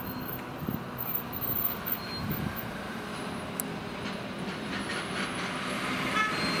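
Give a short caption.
Fire engine responding with lights and siren: its engine rumble grows as it approaches.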